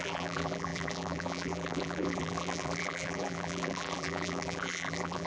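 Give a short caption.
Thick doro wet stew simmering in a pot, with irregular wet pops and a wooden spoon stirring through it as spiced butter melts in, over a steady low hum.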